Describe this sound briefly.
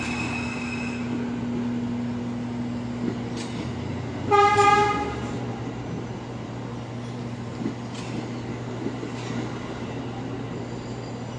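R160 subway train pulling into the station and running past along the platform.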